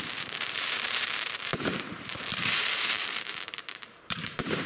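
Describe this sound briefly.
Pangu Fireworks 'Vermillion Bird' firework cake firing shot after shot.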